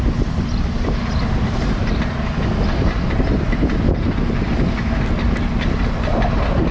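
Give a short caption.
Strong wind buffeting the microphone: a loud, steady, rough rumble.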